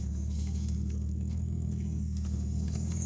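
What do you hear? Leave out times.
Engine of an off-road vehicle heard from inside the cab while driving, revving up and easing off several times.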